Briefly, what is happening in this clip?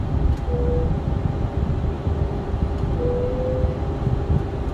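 Cockpit noise of a Cessna Citation CJ4 taxiing: its twin Williams FJ44 turbofans hum steadily at idle over a low rumble.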